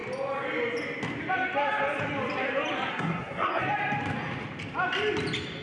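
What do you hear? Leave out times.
Basketball dribbled and bouncing on a hardwood gym floor during live play, with voices of players and spectators calling out throughout, echoing in the gym.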